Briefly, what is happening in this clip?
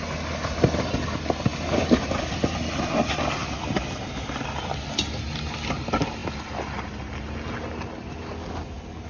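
Jeep Wrangler's V6 running at low crawling speed as it picks its way over loose rocks, with tyres crunching gravel and stones knocking and clattering under the wheels.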